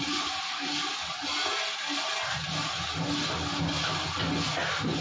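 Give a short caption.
Small drum coffee roaster running mid-roast.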